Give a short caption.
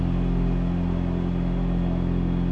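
Dark ambient drone.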